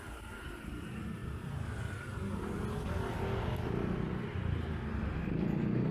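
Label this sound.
vehicle engine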